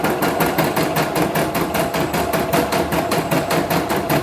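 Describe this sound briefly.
CNY E960 portable computerized embroidery machine stitching a design: a rapid, even run of needle strokes over the steady hum of its motor.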